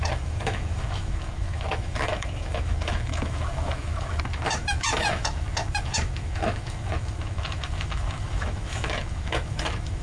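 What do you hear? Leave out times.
Plush squeaky toy squeaking as a dog chews and bites it: short squeaks at irregular intervals.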